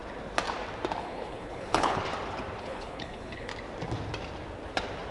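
Badminton rackets striking a shuttlecock in a fast doubles rally: several sharp cracks at uneven intervals, the loudest about one and a half seconds in, over the steady hum of an arena hall.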